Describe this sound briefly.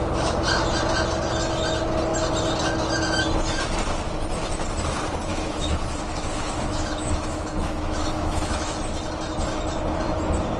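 Interior of a Renault R312 city bus on the move: the low engine and road rumble runs steadily under a constant whine.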